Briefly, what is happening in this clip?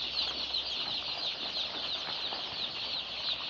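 A large flock of Black Australorp and Rhode Island Red crossbred chicks peeping all at once: a continuous dense chorus of high-pitched cheeps.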